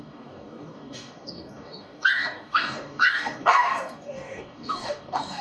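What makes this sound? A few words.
dog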